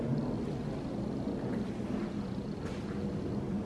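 Steady low background rumble with faint humming tones and no distinct single event.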